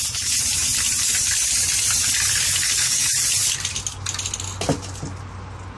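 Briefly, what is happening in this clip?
Aerosol spray-paint cans spraying in two long hisses.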